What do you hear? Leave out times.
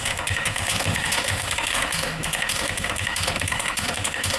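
Arms Cool HK107 mechanical keyboard with clicky blue switches being typed on fast, a quick run of sharp, loud key clicks.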